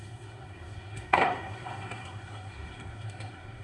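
Kitchenware clinking: one sharp knock of a dish or utensil about one and a half seconds in, then a few lighter clicks. A low steady hum runs underneath.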